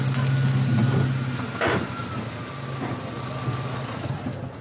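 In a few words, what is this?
car door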